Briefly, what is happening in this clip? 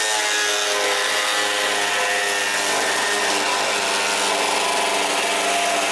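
Makita corded jigsaw cutting a curved radius in metal plate.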